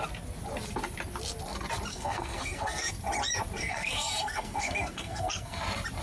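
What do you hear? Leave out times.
Scratchy, irregular rubbing of a bamboo stick against a sow's bristly hide.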